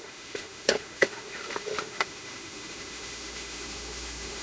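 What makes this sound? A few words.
wok stirring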